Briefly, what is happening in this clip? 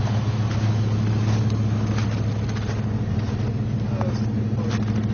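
Toyota 4x4 truck's engine running steadily at an even low pitch, with scattered sharp clicks over it.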